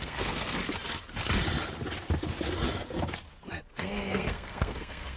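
Plastic wrapping film and bubble wrap crackling and rustling as gloved hands dig through packaging waste, in a dense, irregular run of crinkles and small knocks.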